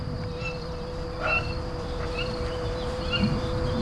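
Outdoor countryside ambience: insects buzzing steadily, with short high chirps every half second to a second over a low rumble.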